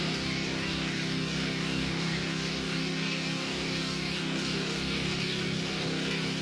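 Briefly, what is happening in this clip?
Engine of a motorised outrigger boat (bangka) running steadily under way, loud and close, with a hiss of wind and water spray over it.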